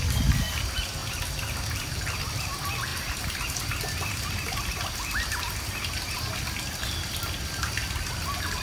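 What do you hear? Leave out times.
Wet clay and water being worked by hand.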